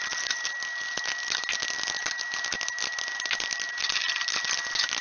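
Small, irregular clicks and scrapes of a screwdriver, terminal screws and stiff copper wires as the wires are fastened to a GFCI outlet's terminal screws.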